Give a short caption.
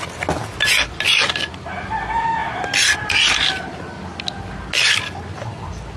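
Pieces of tofu rubbed across a rough stone mortar coated with garlic and salt paste, making short scraping strokes again and again.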